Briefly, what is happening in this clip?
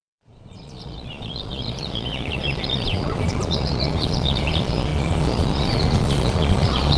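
Many small birds chirping and twittering over a steady low background rumble.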